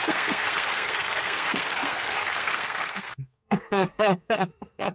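Studio audience applauding, cut off suddenly about three and a half seconds in. Then a man laughs in short bursts.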